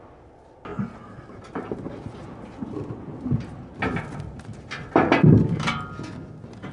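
Irregular scuffing, scraping and knocking of people clambering over rough ground in the dark, with a heavy thud about five seconds in. It starts after a second of near silence.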